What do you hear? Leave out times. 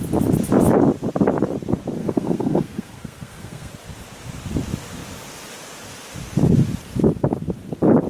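Wind buffeting the microphone in irregular gusts: a few short bursts.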